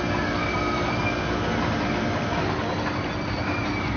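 Steady, loud fairground din: a dense rumble with a constant machine hum running under it and faint wavering higher tones drifting through.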